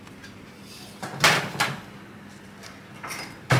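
Handling noise from bench work: two short, loud bursts of knocks and clatter, about one and a half seconds in and again near the end, as tools and parts are moved against the opened laptop, over a steady low hum.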